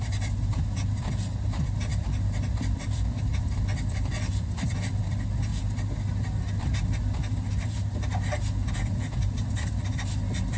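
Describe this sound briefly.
A black fine-tip pen writing Chinese characters by hand on paper: a run of quick, soft scratches and taps of the tip, stroke by stroke, over a low steady hum.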